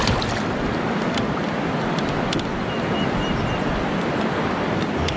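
Steady wind noise on the microphone over running river water, with a few faint clicks.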